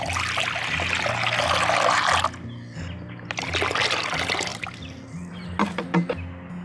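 Water poured from a steel tumbler into a black cooking pot in two pours, the first longer, with a short break between. Near the end come two sharp clicks in quick succession.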